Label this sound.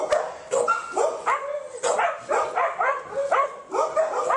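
dog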